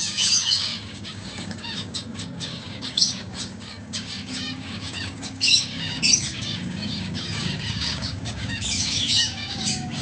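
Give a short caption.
Caged finches and lovebirds calling in many short, sharp chirps and squawks, with wing fluttering.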